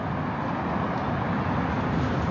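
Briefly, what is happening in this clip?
Road traffic noise.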